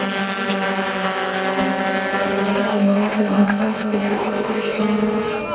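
Touring race car engine running at a steady, held pitch as the car laps the circuit.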